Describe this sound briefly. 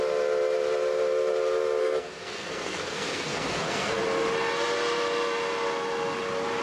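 Two Shay geared steam logging locomotives blowing their steam whistles in a series of long blasts, with a loud steam hiss between and under them as they pass.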